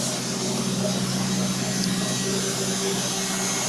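Steady low machine hum with a faint hiss of room noise, holding even throughout with no distinct knocks or clatter.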